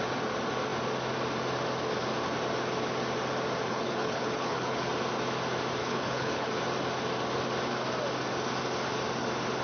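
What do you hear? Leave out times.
A vehicle engine idling with a steady low hum under a constant rushing noise.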